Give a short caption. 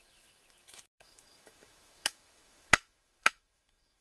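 Cleaver chopping into an upright bamboo tube on a round wooden chopping block: sharp single knocks in runs of several.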